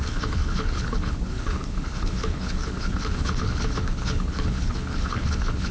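A stirring stick scraping and ticking against the inside of a small mixing cup as two-part polyurethane resin is stirred, a quick irregular run of light scrapes and clicks. The resin is being worked to bring out bubbles before pouring.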